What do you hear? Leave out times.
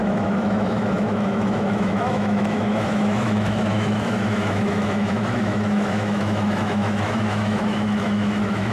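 Racing boats' two-stroke outboard engines running flat out in a steady, loud buzzing drone, its pitch shifting slightly as the boat turns.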